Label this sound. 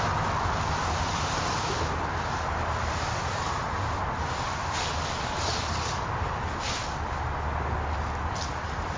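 tent fabric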